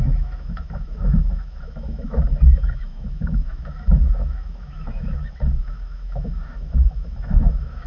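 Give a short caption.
Waves slapping against the hull of an inflatable boat, with wind buffeting the microphone in uneven gusts.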